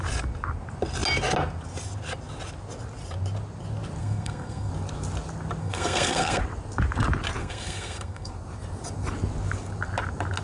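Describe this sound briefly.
Ryobi cordless circular saw ripping a wooden board lengthwise into slats. After a quieter stretch with a few knocks of the board being handled.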